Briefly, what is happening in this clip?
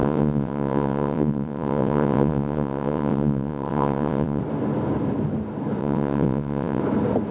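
Steady cabin noise of a 2015 Ford Mustang EcoBoost cruising at highway speed with the windows up: tyre and wind noise with a low hum from its turbocharged four-cylinder engine under light throttle.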